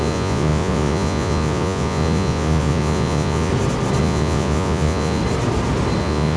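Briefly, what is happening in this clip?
Colored pencil shading on paper: a steady, soft scratching of small, quick strokes.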